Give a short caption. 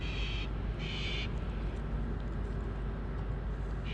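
A bird calling with short, high, repeated notes.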